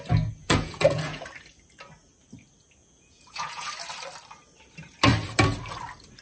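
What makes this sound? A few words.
liquid pouring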